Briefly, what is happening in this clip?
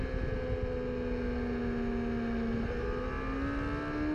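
Engine of a vehicle on a race track, running loud and continuous under load.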